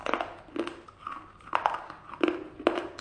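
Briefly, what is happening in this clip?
Close-miked biting and chewing of a piece of baked terracotta clay: sharp, irregular crunches with wet mouth sounds.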